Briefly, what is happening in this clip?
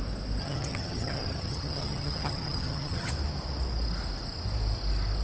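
A chorus of insects keeping up a steady, high-pitched drone, over a low rumble and a few sharp ticks.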